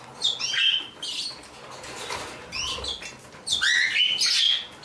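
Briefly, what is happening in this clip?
Small pet parakeets chirping and chattering, many quick high calls overlapping.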